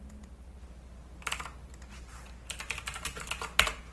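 Typing on a computer keyboard: a few keystrokes about one and a half seconds in, then a quick run of key presses near the end, with the loudest key press just before the end.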